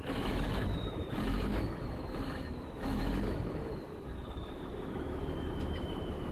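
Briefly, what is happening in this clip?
Fishing trawler's diesel engine running steadily during net hauling.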